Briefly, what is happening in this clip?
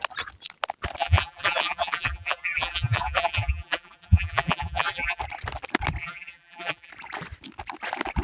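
Footsteps crunching and scuffing over dry, stubbly ground of a harvested field: an irregular run of sharp crackles.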